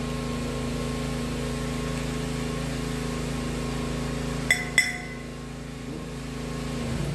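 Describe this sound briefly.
Steady machine hum made of several steady tones.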